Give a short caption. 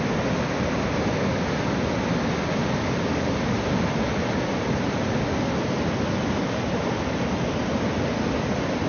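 Whitewater rapids of the Kootenai River at low water, pouring over rock ledges: a steady, loud, unbroken rushing of water.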